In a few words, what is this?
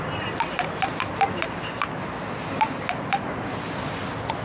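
clicks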